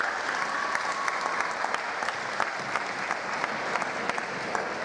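Audience applauding, a dense patter of hand claps with a few sharper single claps standing out.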